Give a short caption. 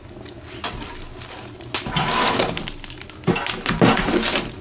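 Irregular metallic clanks, knocks and scrapes from a small steel box wood stove being tended, its door worked and the fire fed.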